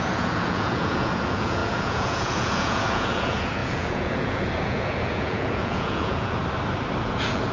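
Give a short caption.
Airbus A300 twin-engine jet airliner passing overhead.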